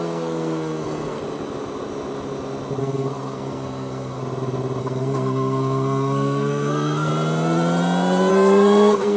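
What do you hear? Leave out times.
Yamaha YZF-R6's inline-four engine through an Akrapovič megaphone slip-on exhaust, accelerating. It rises in pitch in three long pulls, each cut off suddenly, with shorter on-and-off throttle steps between them.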